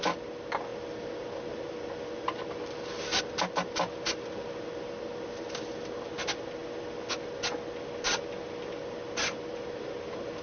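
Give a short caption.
Scattered clicks, knocks and short rattling bursts of a wooden cabinet door and its metal hinges being handled and fitted onto the cabinet frame, over a steady hum.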